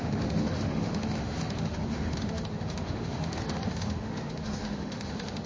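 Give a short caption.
Tram running, heard from inside the passenger car.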